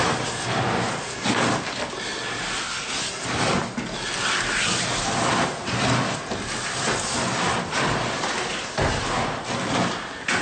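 Handling noises: irregular rubbing and scraping with scattered knocks, the sharpest about a second in.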